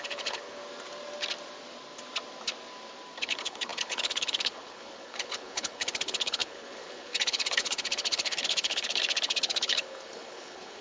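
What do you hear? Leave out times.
Palette knife scraping and dabbing thick paint across a canvas.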